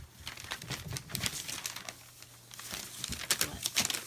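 Newspaper crinkling and rustling in irregular bursts under a German Shepherd puppy's paws as it moves about on the paper lining its pen.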